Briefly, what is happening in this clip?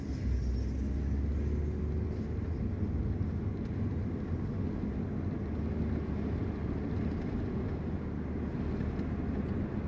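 Car in motion heard from inside the cabin: a steady low rumble of engine and road noise.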